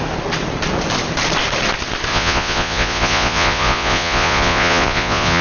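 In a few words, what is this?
applause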